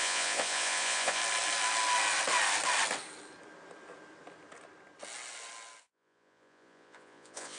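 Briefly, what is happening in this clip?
Small cordless electric screwdriver driving the screws that bolt the wing to the fuselage, running in bursts.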